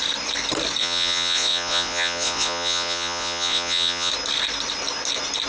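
A single sharp computer mouse click about half a second in, then faint scattered soft ticks over low background hiss.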